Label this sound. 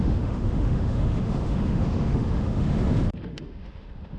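wind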